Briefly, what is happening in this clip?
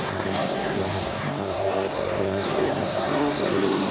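Tractor engine running steadily under load, driving a PTO chaff cutter that chops dry fodder stalks as they are fed in. The level swells slightly a few times.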